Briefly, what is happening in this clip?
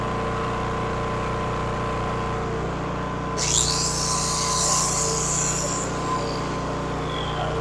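Old portable gasoline generator engine running steadily.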